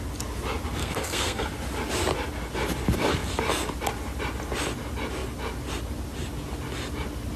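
A teething American Akita puppy gnawing a plush toy: faint chewing and mouthing with scattered small clicks, the sharpest about three seconds in.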